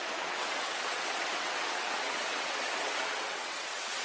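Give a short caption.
A waterfall running, a steady, even rush of falling water.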